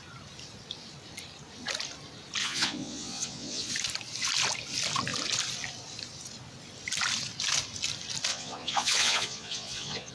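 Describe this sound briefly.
Bare hands sloshing and groping through shallow muddy water and weeds, feeling for fish: irregular wet splashes and drips, with a few sharper slaps.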